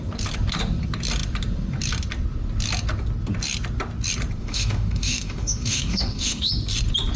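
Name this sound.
ratchet wrench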